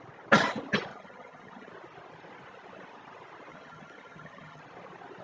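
Steady background hiss of a voice recording, broken about half a second in by two short, loud noises close together.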